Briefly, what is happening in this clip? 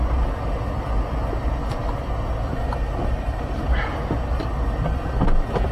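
A car crashing off the road into roadside brush and trees.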